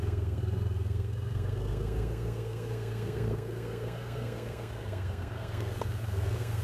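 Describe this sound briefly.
Off-road vehicle engine running under way, its level rising and falling several times with the throttle.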